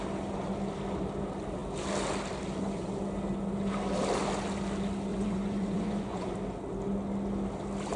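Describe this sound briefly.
Steady low drone of ship engines from a large container ship and the tug alongside her as they pass close by.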